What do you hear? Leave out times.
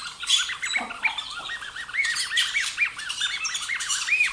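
A steady hiss-like noise.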